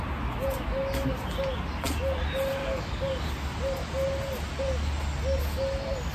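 Eurasian collared dove cooing in repeated three-note phrases, short-long-short, about every one and a half seconds, over a steady low rumble.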